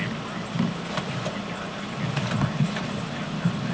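A steady low hum with light, scattered clicks and taps over it, and faint indistinct voices in the background.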